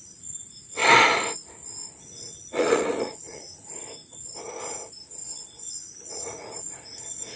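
A person breathing heavily close to the microphone, about four slow breaths a couple of seconds apart. Faint, regular insect chirping runs underneath.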